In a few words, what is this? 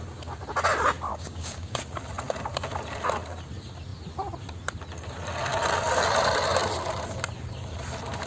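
RC car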